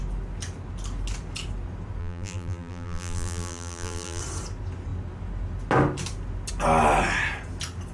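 Close mouth sounds of someone eating fried chicken: scattered small smacking and chewing clicks, then a sip from a mug about three and a half seconds in. About five and a half seconds in comes one sharp, loud knock, which fits the mug being set down on the desk. A short vocal sound follows, like an exhale after drinking.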